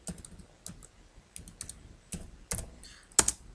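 Typing on a computer keyboard: a run of irregularly spaced keystrokes as a word is typed, with one louder keystroke near the end.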